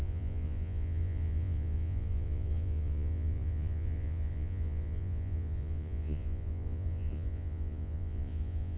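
VIA Rail passenger cars rolling past close by: a steady low rumble of wheels on rail that eases slightly near the end as the last car goes by.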